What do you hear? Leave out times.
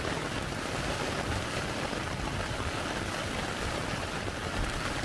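Heavy rain falling steadily on a tent, heard from inside, with a few low rumbles.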